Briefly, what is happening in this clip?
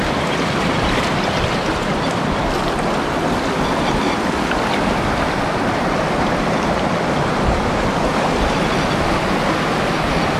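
A river in flood rushing past under a footbridge, a steady wash of fast water, with a few low thumps of wind buffeting the microphone.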